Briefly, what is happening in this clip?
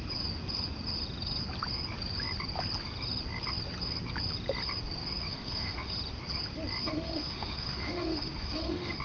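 Night chorus: frogs croaking in short runs of three or four calls over a steady, high, rapidly pulsing insect trill.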